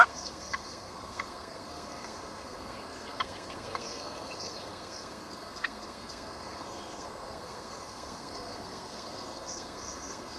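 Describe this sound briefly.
Turkey calling.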